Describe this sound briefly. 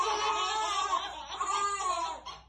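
Babies laughing in repeated short bursts of high, wavering giggles.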